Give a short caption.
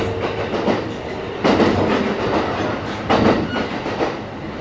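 Kintetsu 1031 series electric train running between stations, heard from inside the car.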